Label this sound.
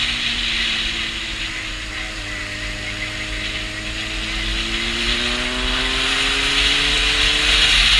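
motorcycle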